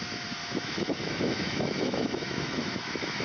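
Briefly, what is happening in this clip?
Strong wind buffeting the microphone in irregular gusts, over the steady hum of a regional railcar standing at the station platform.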